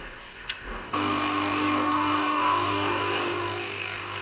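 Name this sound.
espresso machine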